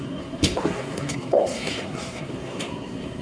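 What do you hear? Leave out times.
A person eating: faint mouth and chewing sounds.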